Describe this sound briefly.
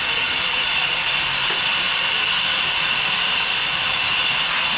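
Tile-setting work with hand tools.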